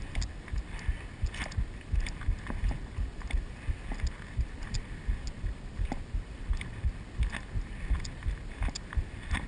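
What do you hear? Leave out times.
Footsteps of a walker on dry pine needles and rocky forest floor, a steady run of dull thuds with the carried camera jostling, with occasional sharp clicks of twigs or stones underfoot.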